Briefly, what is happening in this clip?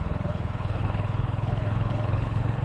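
Royal Enfield Hunter 350's single-cylinder engine running steadily as the motorcycle cruises along a city street, with a low rumble and a steady hum.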